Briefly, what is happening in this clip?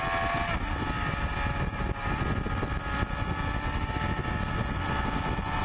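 Honda CBR954RR inline-four engine at track speed under heavy wind rush on the microphone.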